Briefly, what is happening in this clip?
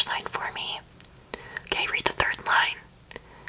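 A woman whispering close to the microphone, in short runs of words with pauses between them.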